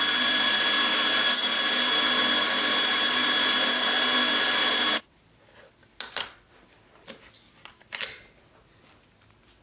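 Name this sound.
power tool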